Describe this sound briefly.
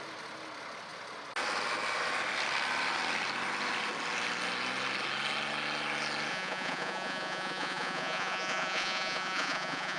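Farm-stock tractor diesel engines working hard while dragging a weight-transfer sled.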